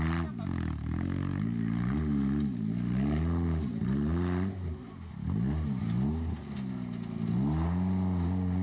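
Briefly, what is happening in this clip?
Rally car engine revving hard, its pitch climbing and dropping again and again as the driver goes up through the gears and lifts off.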